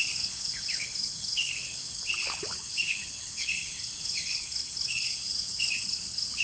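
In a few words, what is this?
insects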